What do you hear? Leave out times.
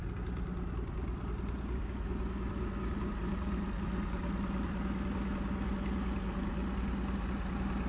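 Farmall 560 tractor engine running steadily.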